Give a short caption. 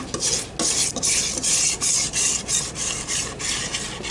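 Metal wire whisk scraping and clicking against the bottom and sides of a glass baking dish as thick batter is spread across a casserole, in irregular strokes.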